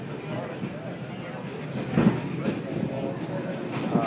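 Inside an R-142 subway car running between stations: the steady rumble of the moving train, with passengers' voices faintly underneath. A single loud thump sounds just past halfway.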